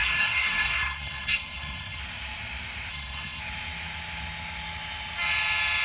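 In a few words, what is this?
locomotive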